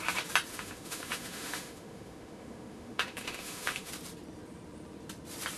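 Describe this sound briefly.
Rustling plastic wrap and crumpled packing paper, with clinks and knocks of stainless steel long-tube exhaust headers being unpacked from their box.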